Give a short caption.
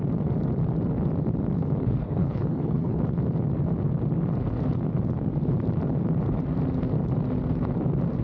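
Yamaha FJ sidecar's inline-four engine under way at speed, with heavy wind rush on the onboard microphone.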